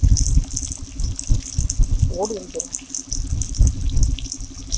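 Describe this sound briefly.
Chicken pieces frying in oil in an iron kadai over a wood fire: a steady sizzle with a constant spray of small crackles.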